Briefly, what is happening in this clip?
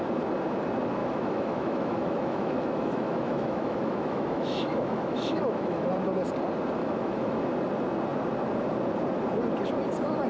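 Steady airliner cabin noise inside a Boeing 777-300ER.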